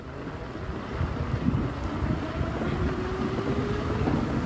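Wooden ride cart rattling and rumbling as it slides down a track of split bamboo slats, getting louder over the first second or so as it picks up speed, with wind rushing over the microphone.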